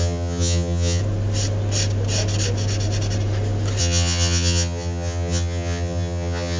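Marker tip scratching across paper in quick repeated strokes while colouring in a drawing, with a denser flurry of strokes about three and a half to four and a half seconds in.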